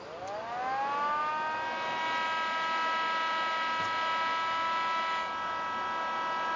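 A switch clicks, then the power amplifier's cooling fan spins up: a whine rises in pitch for about a second and a half and settles into a steady high hum.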